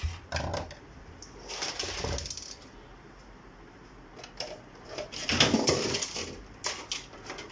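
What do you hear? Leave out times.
Metal parts of a disassembled all-in-one computer being handled on a workbench: scattered clicks and light rattles.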